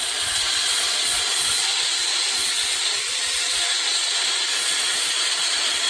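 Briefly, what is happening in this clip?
Angle grinder with a cutting disc slicing through a rusty steel plate: a steady high-pitched whine and hiss.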